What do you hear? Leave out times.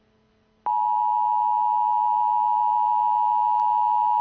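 Emergency Alert System attention tone.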